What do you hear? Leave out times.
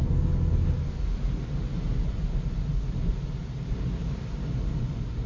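Car cabin noise while driving on a wet road: a steady low rumble of engine and tyres, heard from inside the car.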